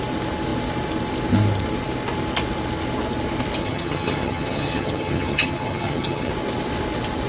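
Sukiyaki simmering in a pan on a portable gas stove: a soft, steady bubbling hiss, with a soft low thump about one and a half seconds in and a few light clicks of chopsticks on the dishes.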